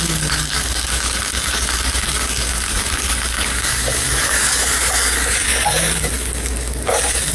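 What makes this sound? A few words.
frying pan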